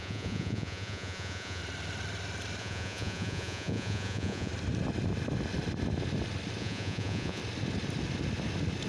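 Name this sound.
motorcycle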